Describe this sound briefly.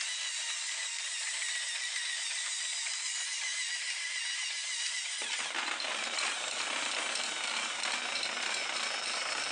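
Plastic building-block parts clicking as they are fitted and handled.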